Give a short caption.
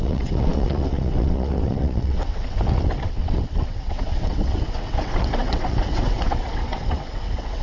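Wind buffeting an action camera's microphone as a full-suspension mountain bike descends a gravel trail at speed, with the tyres rolling over loose stones. It is a continuous rushing rumble that fluctuates slightly with the terrain.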